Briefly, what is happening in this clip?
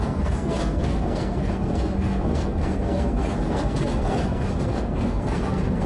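Indian Railways passenger coach rolling out of a station, its wheels clicking over rail joints and points with a steady rumble beneath, heard through the coach's open doorway.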